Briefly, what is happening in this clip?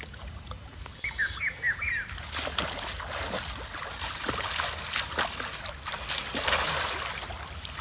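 Legs wading and splashing through shallow river water as a scoop net is swept along.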